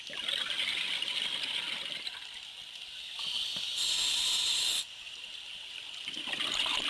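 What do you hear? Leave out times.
Scuba diver breathing through a regulator underwater.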